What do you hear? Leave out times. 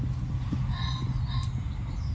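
Songbird chirping outdoors.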